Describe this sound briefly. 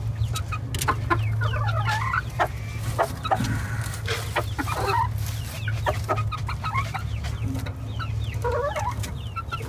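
Silver Sebright bantam chickens clucking in short, scattered calls, with wing flapping and sharp clicks among them. A low steady hum runs underneath.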